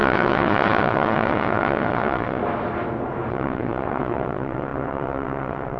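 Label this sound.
jet engine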